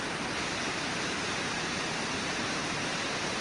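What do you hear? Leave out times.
A low, wide river waterfall rushing steadily, an even wash of white-water noise with no breaks.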